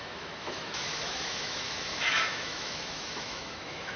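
Car assembly-line factory noise: a steady hiss comes in about a second in, with a short, louder burst of hiss about halfway through.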